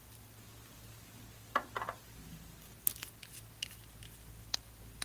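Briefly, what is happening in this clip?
Small nail polish bottles handled and the cap twisted off one of them.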